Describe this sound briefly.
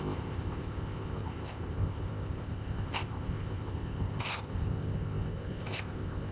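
Compact hydraulic excavator's diesel engine running steadily as it digs a trench and loads soil into a dump truck.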